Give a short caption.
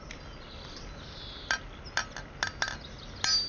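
Sharp, irregular taps and cracks as the thick, hard shell of an ostrich egg is chipped open at the top.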